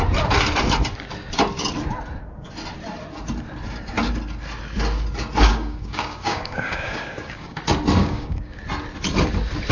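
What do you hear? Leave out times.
Irregular knocks, clatters and scrapes of handling a chimney cover on a brick chimney crown.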